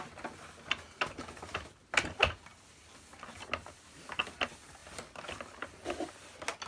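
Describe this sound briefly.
Hands working on the plastic body of a Hoover PurePower Enigma vacuum cleaner during a clean-up: irregular clicks and knocks of plastic parts, with rubbing and rustling between them.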